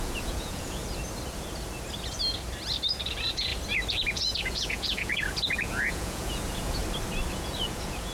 Soundscapes > Nature
A morning recording at Gentleshaw Common, Staffordshire.